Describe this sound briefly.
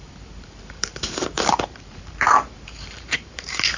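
Hands stretching and squeezing glossy slime, giving sticky crackles, pops and tearing sounds in irregular bursts. There are also a few sharp clicks from plastic toy containers being opened and handled.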